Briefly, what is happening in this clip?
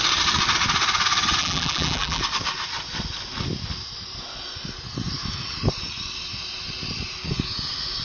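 Scratch-built model steam traction engine letting off steam: a loud steady hiss.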